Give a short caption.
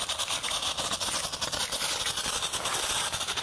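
A ground-spinner firework burning inside a cardboard box of torpedo-tube snap poppers: a steady hiss of spraying sparks with a rapid, continuous crackle.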